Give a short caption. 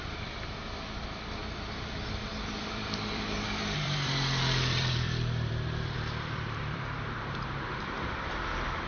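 Road traffic.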